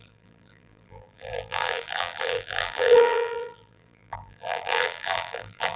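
A hand tool rasping back and forth on PVC pipe, in two runs of quick strokes: the first starts about a second in and lasts a couple of seconds, the second comes near the end.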